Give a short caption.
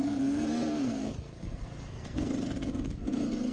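Husqvarna WR 250 two-stroke enduro motorcycle engine heard from on the bike, revving up and down over and over as it is ridden along a trail.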